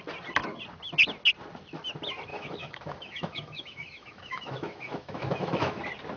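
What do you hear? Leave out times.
A brooder full of 40-day-old chicks peeping, chirping and clucking, with many short high calls. Scattered short sharp clicks run through it.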